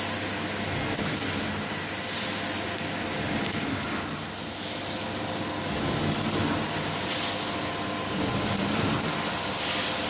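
CNC machine drilling steel boiler plate with a Tungaloy DrillMeister DMC105 indexable carbide drill under coolant: a steady machine hum with bursts of hiss every second or two and a few sharp clicks.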